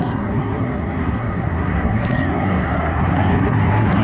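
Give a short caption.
Boeing 737 jet engines running at takeoff power.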